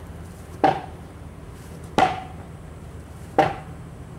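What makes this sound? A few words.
sword strike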